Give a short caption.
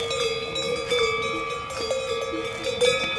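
A cowbell on a grazing cow clanks at uneven intervals, each stroke ringing on with a clear metallic tone.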